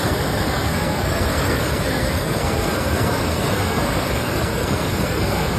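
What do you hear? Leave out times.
Floodwater rushing in a swollen, muddy, debris-laden river: a loud, steady rushing noise.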